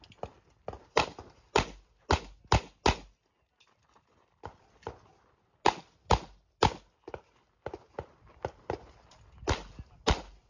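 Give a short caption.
Pistol shots fired in quick strings of three to five, about fifteen in all.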